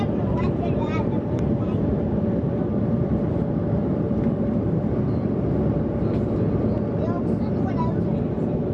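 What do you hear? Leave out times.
Steady drone of an airliner cabin in flight: engine and airflow noise with a constant hum.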